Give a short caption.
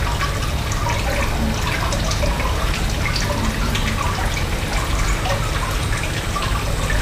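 Garden water-feature fountain trickling and dripping steadily.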